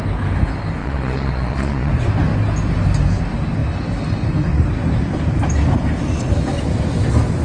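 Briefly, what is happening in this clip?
Tram rolling slowly past close by, its wheels rumbling on the street track and growing louder as it nears.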